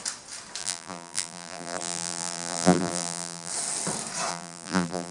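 Sparse soft knocks and rustles of actors moving on a stage, with a faint hiss in the middle.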